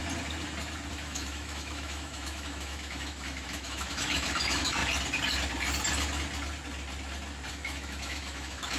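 Chevrolet 327 Turbo-Fire small-block V8 idling steadily while the idle mixture on its Edelbrock four-barrel carburetor is being adjusted.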